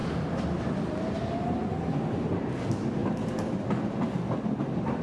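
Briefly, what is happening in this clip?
Budapest M1 metro train pulling out of the station and running off into the tunnel: a steady rumble of wheels on rail, with a few faint high wheel squeals.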